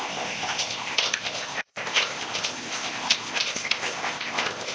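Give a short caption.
Heavy rain mixed with hail pelting a wet paved street: a dense, steady patter of many small sharp impacts.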